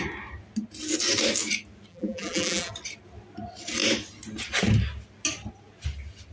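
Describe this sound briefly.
A kitchen knife slicing through a fresh, unpeeled ginger root on a countertop. There are about six separate cuts at uneven intervals, each short and sharp.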